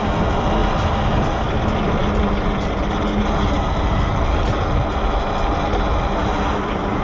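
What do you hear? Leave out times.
Electric motor of a Talaria Sting R electric dirt bike whining under way, with heavy wind and road noise.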